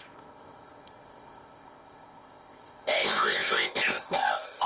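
A man coughing and spluttering hard, starting suddenly about three seconds in after a quiet stretch.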